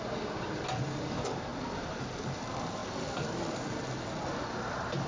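Steady background hiss of a street-food stall's bread-baking grill, with four short sharp clicks about 0.5, 1.2, 3.2 and 4.5 seconds in.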